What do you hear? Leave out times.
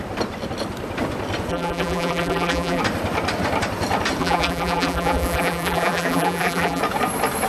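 Achensee Railway steam rack locomotive No. 4 hissing steam at its cylinders as it moves slowly along the tracks, with continual clanking and clicking.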